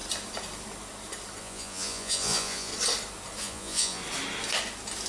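Light metal clicks and taps from handling a Jetboil burner and screw-on gas canister as the burner is fitted onto the canister, about five scattered clicks.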